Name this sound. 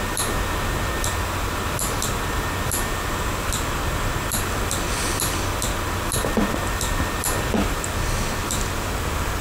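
computer mouse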